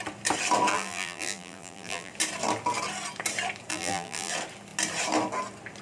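A metal spatula scrapes and clinks against a metal kadai in repeated irregular strokes, roughly two a second. It is stirring bay leaf, dried red chillies and cumin in hot oil, which sizzles faintly underneath.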